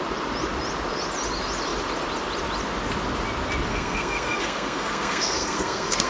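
Shallow river running over a stony bed, a steady rush of water, with birds chirping now and then and a few sharp ticks near the end.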